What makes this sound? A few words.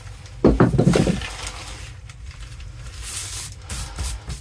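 paper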